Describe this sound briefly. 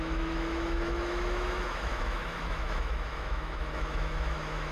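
Onboard sound of a 1989 Suzuki GSX-R 1100's inline-four engine pulling hard through the gears. The revs climb and drop back at each upshift several times, with a steady stretch in between, under a loud low rumble of wind over the camera.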